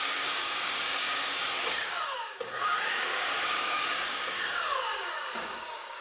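Ridgid miter saw cutting a wooden board: its motor whines at full speed, winds down about one and a half seconds in, starts again right away for a second cut, then coasts down. A knock comes near the end.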